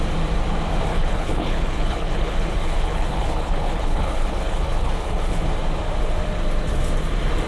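JR Hokkaido 721 series electric train running, heard from inside the passenger car: a steady, deep rumble of wheels and running gear on the rails.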